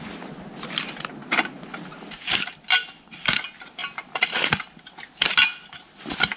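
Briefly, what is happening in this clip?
Short crunches and sharp clicks and knocks as footsteps press into snow and gear is handled.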